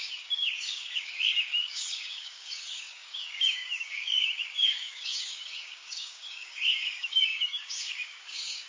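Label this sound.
bird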